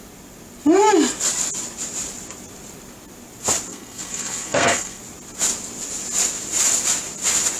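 Gloved hands patting raw pork chops dry with paper towels on a kitchen counter: scattered soft taps and paper rustles, with one sharper knock about halfway through. A short vocal sound that rises and falls in pitch comes about a second in, over a faint steady high whine.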